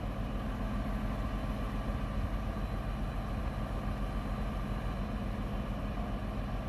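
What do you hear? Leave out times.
Crane truck's diesel engine running steadily at a constant speed, driving the lorry-mounted hydraulic crane that holds the boat.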